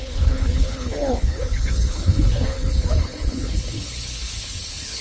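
A flying insect buzzing close by, its pitch wavering, dying away about three seconds in, over uneven low rumbles.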